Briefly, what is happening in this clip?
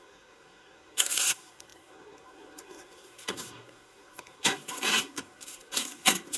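Irregular scrapes, clinks and knocks of metal being handled on a steel worktable: galvanized square tubing and a bolted steel clamping jig, with a jig bolt turned by a gloved hand.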